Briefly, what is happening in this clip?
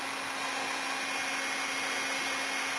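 Electric heat gun blowing steadily with a constant low hum, heating a thin wood strip so it softens and bends more easily.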